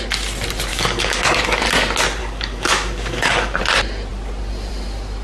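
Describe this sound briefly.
Plastic packaging of smoked salmon slices crinkling and crackling as it is handled.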